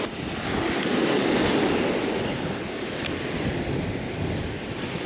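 Surf breaking and washing up the beach in a steady wash, with wind buffeting the microphone.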